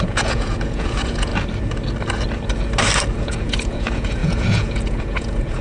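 Chewing a bite of a crispy fried chicken biscuit sandwich, with small crackles and a brief louder rustle a little past two and a half seconds in.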